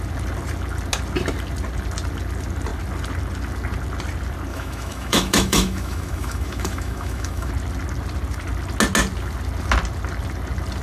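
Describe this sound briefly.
Cream stew simmering in an aluminium pot as it is stirred with a wooden spoon: a steady bubbling hiss.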